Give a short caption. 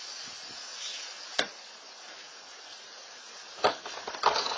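A couple of light knocks.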